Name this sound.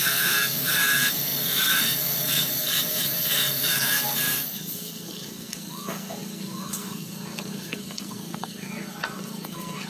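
wire brush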